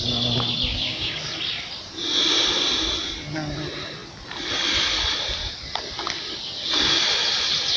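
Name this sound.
birds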